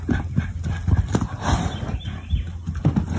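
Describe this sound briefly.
Hooves of a mare and her young foal trotting and cantering over grass and packed dirt.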